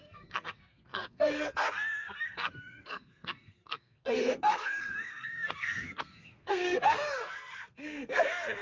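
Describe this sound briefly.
People laughing and shrieking in several high-pitched bursts, with short sharp knocks in between.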